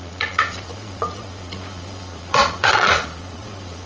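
Wooden spoon scraping and knocking in a blender jar to get the last of the green sauce out: a few light clicks, then two sharp knocks close together about two and a half seconds in, over a steady low hum.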